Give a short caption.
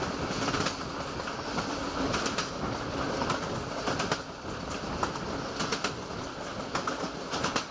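Passenger train coach running at speed, its wheels clicking over rail joints at uneven intervals over a steady rumble and rush of air, heard at an open coach window.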